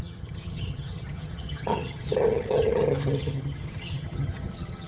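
Steady outdoor background noise with faint high bird chirps. About two seconds in come a few sharp knocks and a brief low pitched sound.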